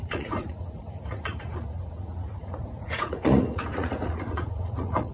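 Hand-tool handling on a small engine: a few faint clicks, then one sharp knock about three seconds in.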